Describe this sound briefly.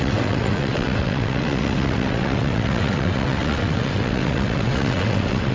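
Union Pacific double-stack intermodal freight cars rolling steadily past, their wheels rumbling on the rails.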